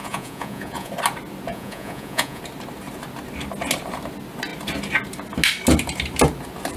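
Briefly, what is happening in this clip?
Irregular small clicks, taps and light metallic knocks of parts of a 1936 Zeiss Ikon Super Ikonta 531 folding camera being handled and fitted by hand.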